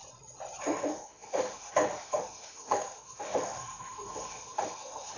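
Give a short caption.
A steel ladle stirring and scraping thick masala paste as it fries in a nonstick pan.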